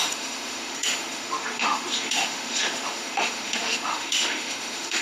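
Cooking utensil scraping and knocking against a pan about nine times at an uneven pace, stirring frying tofu sisig over a low sizzle.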